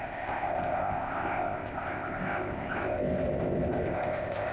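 Airplane flying overhead, a steady drone that swells and eases slightly.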